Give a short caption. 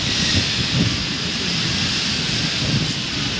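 Wind buffeting the microphone at the seashore: a steady rushing hiss with a gusty low rumble, over the wash of small waves breaking on the shore.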